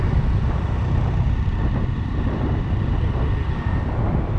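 Steady low rumble of a motor vehicle on the move.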